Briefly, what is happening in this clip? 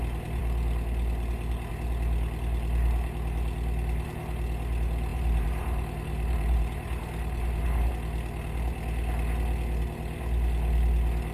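Van's RV-7's piston aircraft engine and propeller idling steadily with the plane stopped on the ground.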